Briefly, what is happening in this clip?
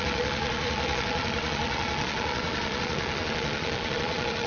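Can-Am Defender HD10's Rotax V-twin engine idling steadily, run on a cool day to warm up and thin the oil before it is drained.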